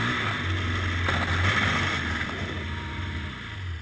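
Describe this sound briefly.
Ski-Doo snowmobile engine running under the rider, revving up and easing off several times as it rides along.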